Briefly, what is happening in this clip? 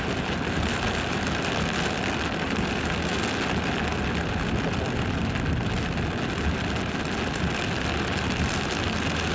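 Steady noise inside a car driving through heavy rain: engine and tyres on a wet road, with rain hitting the windscreen and body.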